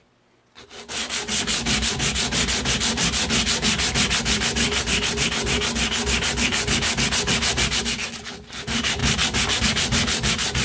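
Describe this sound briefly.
Sandpaper rubbed by hand over a steel hatchet head in fast back-and-forth strokes, smoothing the rough finish left by a 40-grit flap disc.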